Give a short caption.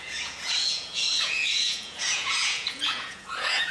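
Parrots calling, with many short squawks and chirps at irregular intervals.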